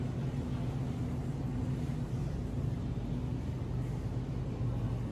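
Steady low electrical hum with a constant hiss of air: supermarket refrigerated display cases and ventilation running.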